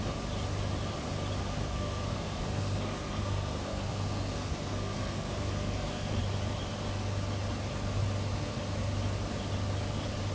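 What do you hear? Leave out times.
Twin Tohatsu 250 four-stroke V6 outboards running steadily at cruise, around 4400 rpm, with a low pulsing drone and a thin steady whine over a constant rush of wind and water.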